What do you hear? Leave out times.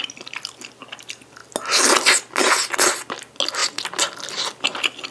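Close-miked wet chewing and eating of saucy black-bean-sauce tteokbokki with wide glass noodles.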